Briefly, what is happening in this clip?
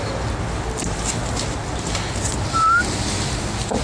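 Game rooster calling.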